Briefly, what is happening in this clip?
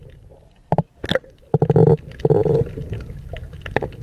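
Water splashing and sloshing against a camera held at the sea surface.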